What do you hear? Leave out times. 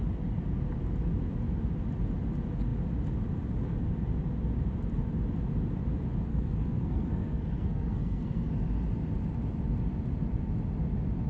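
Steady low drone of a jet airliner's engines and rushing air, heard inside the passenger cabin in cruise flight, with a faint steady hum over it.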